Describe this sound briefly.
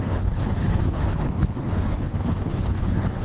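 Heavy wind rushing over the microphone of a motorcycle at road speed, with the steady drone of its engine underneath.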